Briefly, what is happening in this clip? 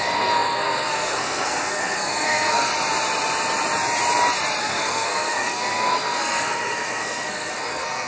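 Shark Rotator Pro ZU782 vacuum running in lift-away mode with its pet multi-tool, suction spinning the tool's brush as it moves over carpet: a steady rush of air with a faint whine that wavers slightly in pitch.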